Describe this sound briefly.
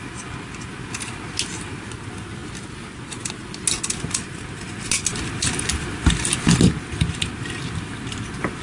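Irregular small clicks and knocks of plastic parts being handled, as the cable end and circuit board of a GHD Platinum hair straightener are worked into the arm's plastic housing by hand.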